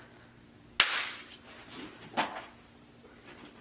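A single sharp smack about a second in, then a shorter, softer sound a little later, over quiet room tone.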